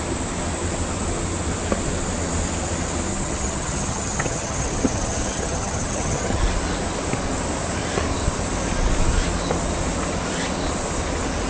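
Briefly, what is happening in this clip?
Insects calling.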